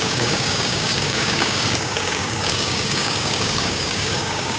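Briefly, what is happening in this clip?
Steady rainfall: an even hiss with scattered sharp ticks of single drops.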